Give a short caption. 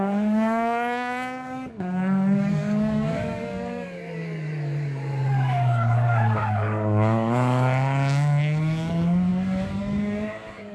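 Rally car engine revving hard out of sight, its note falling and climbing as it comes off and back on the throttle through the gears.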